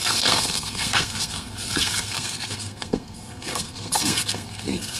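Sheets of a printed paper instruction manual rustling as they are handled and turned by hand, with irregular crackles. The two sharpest come about half a second and a second in.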